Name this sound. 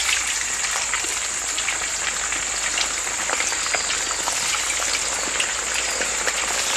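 deep frying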